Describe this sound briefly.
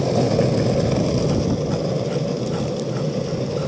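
Longboard wheels rolling over asphalt: a steady, even rolling noise with no break.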